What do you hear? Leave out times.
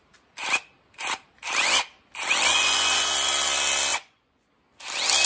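KIMO cordless hammer drill running with no load, a flat chisel bit spinning in the air. A few quick trigger blips come first.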